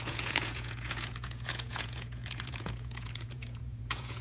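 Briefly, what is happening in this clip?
Plastic poly mailer bag crinkling and tearing as hands handle it and pull it open, in a run of irregular crackles.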